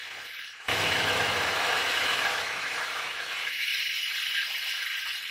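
Knife blade being polished against a spinning buffing wheel on a shaft running in pillow-block bearings: a steady mechanical whir and rubbing hiss. It gets suddenly louder about half a second in.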